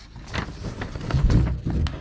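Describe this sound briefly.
Sheets of paper rustling and crinkling as they are handled, with scissors snipping through a printed paper sheet in quick, uneven cuts.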